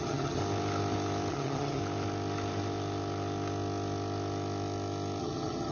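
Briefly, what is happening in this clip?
De'Longhi pump espresso machine's vibration pump buzzing steadily as it pushes water through the portafilter to pull an espresso shot.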